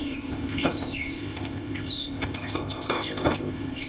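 Channel-lock pliers clicking and scraping against a stainless steel S-hook as it is squeezed shut onto a metal grill handle: a click about a second in, then a cluster of clicks around three seconds in. A steady low hum runs underneath.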